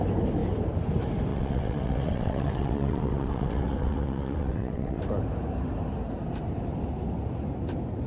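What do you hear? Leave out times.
Steady low rumble of outdoor street background noise.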